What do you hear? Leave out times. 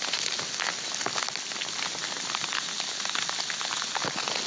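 Sleet falling: a fine steady hiss with irregular sharp ticks of ice pellets striking.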